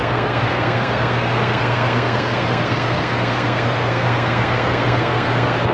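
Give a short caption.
CB radio receiving on channel 28 with skip open: a steady wash of band static and hiss from the speaker, with faint garbled distant voices buried in it and a steady low hum.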